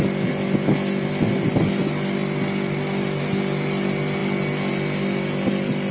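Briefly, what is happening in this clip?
Samsung split AC outdoor unit running, its newly fitted compressor and condenser fan humming steadily while refrigerant gas is charged, drawing about 8.2 amps at 65 to 80 psi.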